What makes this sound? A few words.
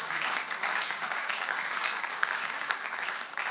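applause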